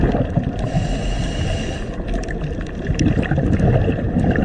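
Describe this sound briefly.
Scuba breathing heard underwater.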